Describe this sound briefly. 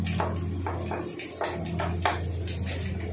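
Wooden spatula scraping and tapping chopped carrot and garlic off a wooden cutting board into a frying pan, a series of light knocks and scrapes, over a steady low hum.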